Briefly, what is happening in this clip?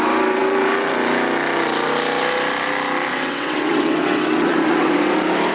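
Engines of speedway stock cars racing on a dirt oval: a continuous engine drone whose pitch rises and falls as the cars accelerate and pass.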